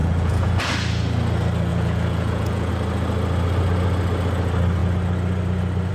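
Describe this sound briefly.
Car engine idling steadily with a deep, constant hum.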